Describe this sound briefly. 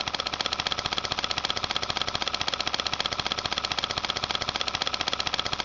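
Cine film projector running: a steady, rapid mechanical clatter of the film being pulled through.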